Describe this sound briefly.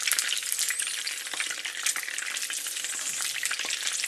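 Whole green peppers frying slowly in hot oil in a skillet over low heat: a steady sizzle dotted with many small crackling pops.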